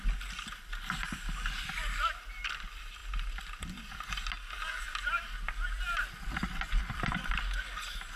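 Ice hockey skates scraping and carving on an outdoor rink, with many sharp clacks of sticks and puck throughout, and high children's voices calling among the players.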